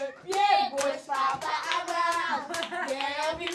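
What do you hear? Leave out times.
A group of children singing together and clapping their hands in a small room.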